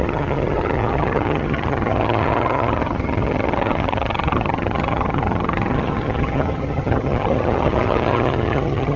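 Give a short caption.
Mil Mi-24 attack helicopter flying a low display pass: loud, steady rotor and engine noise.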